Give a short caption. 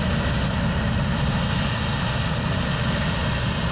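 Claas Lexion 780 combine harvester running while cutting wheat: a loud, steady drone of engine and threshing gear with a high, steady whine over it.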